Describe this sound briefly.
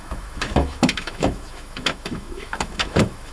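A Great Dane's paws and claws knocking and scraping on a Citroën van's metal sliding side door as it paws at the door handle: scattered sharp knocks and clicks.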